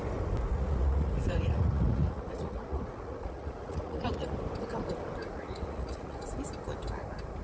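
Road and engine noise heard inside a moving car's cabin, a steady low rumble that drops noticeably about two and a half seconds in. Faint low voices sit underneath it.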